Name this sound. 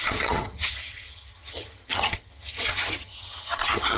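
angle grinder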